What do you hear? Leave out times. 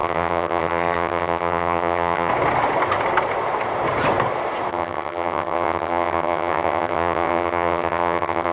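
VW T5 California van driving slowly on a rough unpaved dirt track: tyres on gravel with constant small rattles and knocks, and a faint steady engine tone underneath.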